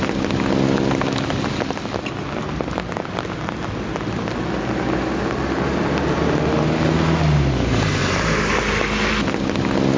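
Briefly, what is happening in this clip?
Steady rain pattering on wet pavement and foliage, a dense spray of drop ticks, over sustained low tones.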